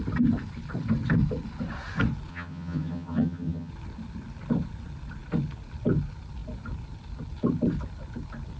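Water slapping and knocking against the hull of a small fishing boat in a light chop: irregular low slaps and thumps, about one a second, the sharpest about half a second in.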